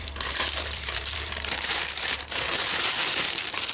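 Thin plastic packaging bag crinkling and rustling as it is handled and opened by hand, a dense crackle of many small clicks.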